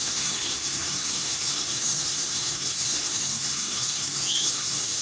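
Small diced chicken pieces frying in oil in a pan, a steady sizzle. The sauce has cooked off, so the chicken is frying in the remaining oil.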